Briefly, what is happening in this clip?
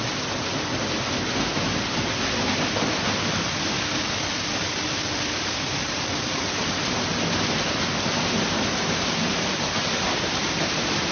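Tunnel car wash running: water jets spraying onto a car and spinning cloth brushes scrubbing it, a steady rushing hiss like a heavy downpour.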